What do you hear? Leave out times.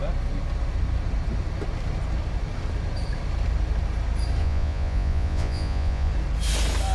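Engine of a heavy vehicle running as it drives, heard from inside the cab as a steady low rumble.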